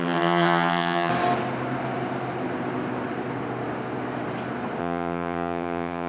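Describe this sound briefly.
Steady vehicle traffic noise.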